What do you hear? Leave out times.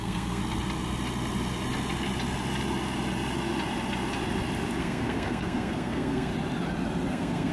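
JCB backhoe loader's diesel engine running as the machine drives with a loaded front bucket, growing louder as it comes close.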